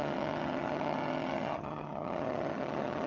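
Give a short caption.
Yamaha Bolt's V-twin engine through a homemade slip-on exhaust with a single bolt-in baffle, accelerating hard.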